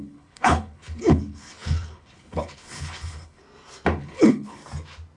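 A man grunting and panting in short, sharp bursts with breathy exhales as he lunges and shadow-boxes, with a sharp knock about three and a half seconds in.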